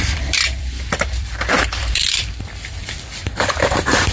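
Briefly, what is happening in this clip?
Small cardboard box being handled and opened by hand: scattered rustles and sharp clicks of the flaps and tape.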